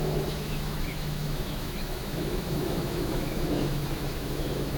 新農街501巷, Yangmei Dist., Taoyuan City - Near the railroad tracks
Birds sound, train runs through, Traffic sound, The plane flew through, Near the railroad tracks
11 August 2017, 17:31